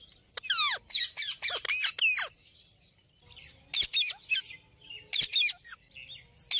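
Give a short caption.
Indian ringneck parrots calling in repeated bursts of rapid, high squawks and chatter, with short pauses between the bursts.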